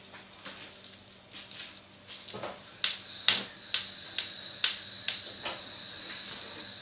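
Gas stove burner's spark igniter clicking, about seven sharp clicks roughly two a second starting about two and a half seconds in, with a faint steady high tone under them, as the burner is lit to heat the syrup.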